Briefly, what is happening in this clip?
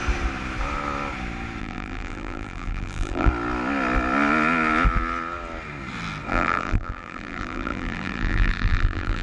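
250-class motocross bike engine at racing speed, revving up and dropping back again and again through gear changes and corners, heard from the rider's helmet camera. Frequent low thumps of wind buffeting the microphone.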